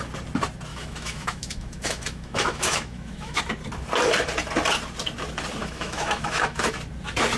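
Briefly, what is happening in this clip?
Cardboard card boxes and foil-wrapped card packs being handled and opened: irregular crinkling, tearing and small taps and clicks, with a faint steady low hum underneath.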